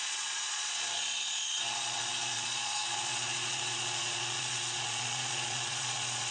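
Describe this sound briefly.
Mini mill spindle running under load as an end mill takes a conventional-milling side cut along a metal bar in a vise: a steady hiss of cutting over a constant motor hum.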